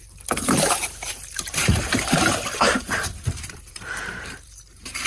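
Walleye thrashing in the water of an ice-fishing hole as it is grabbed and pulled out by hand: irregular splashes and sloshes.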